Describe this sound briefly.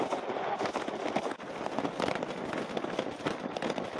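9 mm pistols firing in rapid, overlapping shots from several shooters at once.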